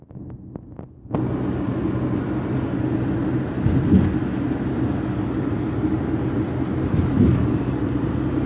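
Steady rumble and wind noise of a moving vehicle heard from inside, cutting in suddenly about a second in after a few faint clicks.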